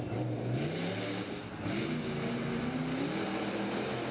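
Modified tough-truck pickup's engine revving hard under acceleration. Its pitch climbs, dips briefly, then climbs again.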